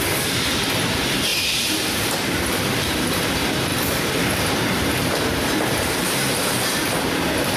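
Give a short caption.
LVD Shape Delta CNC turret punch press running, a loud, steady mechanical clatter of rapid knocking.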